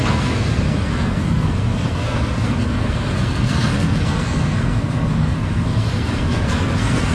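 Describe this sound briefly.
Mostly empty double-stack intermodal well cars of a freight train rolling past: a steady low rumble of steel wheels on rail.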